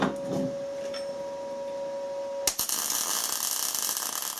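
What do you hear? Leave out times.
MIG welder arc running as a bead is laid around the inside of a tractor half-shaft bearing's outer race, so that the weld shrinks the race as it cools and it drops out. A steady hum comes first.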